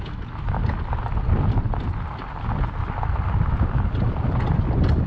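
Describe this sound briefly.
Steady wind buffeting a bike-mounted camera's microphone as a bicycle rides along a rough dirt double-track, with a constant low rumble.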